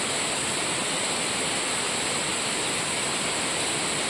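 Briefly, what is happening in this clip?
Water pouring over a river drop in flood, a steady, unbroken rush.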